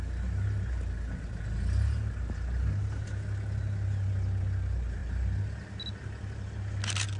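Low steady rumble of an idling vehicle engine, with a short hiss near the end.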